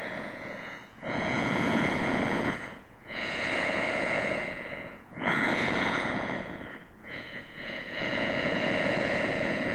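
A man's slow, deep breathing, picked up close by a headset microphone: about five long breaths in and out, each lasting one to three seconds.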